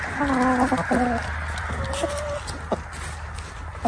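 Hens clucking while they feed, in three short bouts of calls: about half a second in, around the middle, and again near the end.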